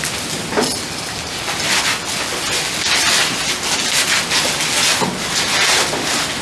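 Soft, irregular rustling and shuffling: footsteps on a hard floor and the handling of paper sheets and clothing as people move about.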